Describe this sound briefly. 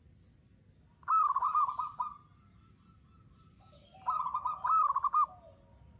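Zebra dove cooing.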